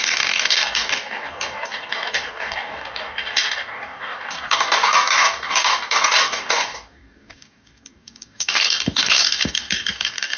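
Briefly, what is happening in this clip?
Glass marbles rolling down wooden wave-groove slopes: a continuous clicking rattle as they swing through the curves and knock against the wood and each other.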